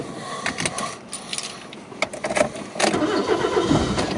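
Clicks and rattles of a seatbelt being buckled and car keys being handled, then the car's engine starts about two and a half seconds in and settles into a steady idle.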